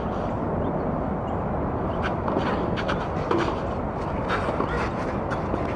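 Tennis rally: racquets striking the ball back and forth. The two loudest hits come about three seconds in and again near the end, with fainter strikes and clicks between them, over steady outdoor background noise.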